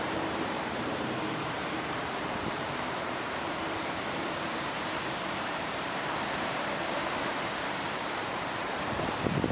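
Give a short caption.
Stormwater pouring from a concrete outfall into a river: a steady rush of water.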